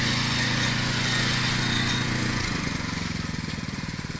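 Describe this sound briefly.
STIHL walk-behind petrol tiller's engine running steadily at a low speed.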